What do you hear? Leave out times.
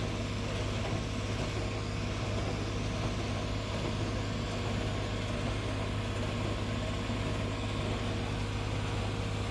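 Tractor engine running steadily under load while powering a John Deere 327 small square baler baling hay, heard from inside the cab. The baler's machinery runs along with it under a constant low hum.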